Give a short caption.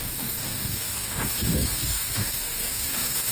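Beef short ribs and chicken thighs sizzling on a barbecue grill, a steady hiss, with a few dull bumps as the meat is handled.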